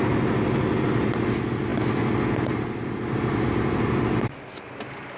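A few sharp metallic clicks from hand tools working the bolts of the intake manifold brackets, four in all, over a steady low hum that cuts off suddenly about four and a half seconds in.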